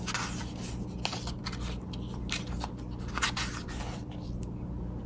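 Pages of a full-colour paperback guidebook being leafed through by hand: a string of soft, brief paper rustles and brushes, over a faint steady low hum.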